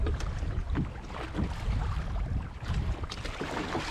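Wind buffeting the microphone over water slapping and splashing against a kayak's hull on choppy open ocean, in uneven gusts and splashes.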